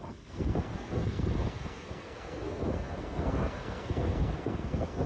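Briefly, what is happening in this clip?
Ocean surf on a sandy beach with wind buffeting the microphone in gusts.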